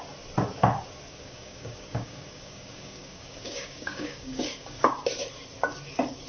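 Wooden spatula stirring chicken and vegetables in a pressure cooker pot, with short scrapes and knocks of wood against the pot's metal sides. There are a few strokes at first, a lull, then a quicker run of them over the second half.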